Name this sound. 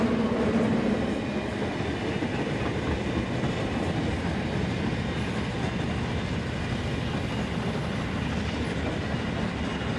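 freight train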